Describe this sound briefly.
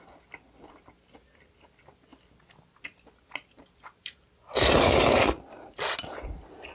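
Close-up eating of saucy instant stir-fried noodles with bacon.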